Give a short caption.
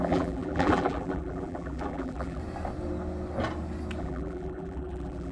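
Tata Hitachi 220 excavator's diesel engine running steadily under load, with several loud bursts of clattering and scraping as the bucket digs into and scoops rocky earth.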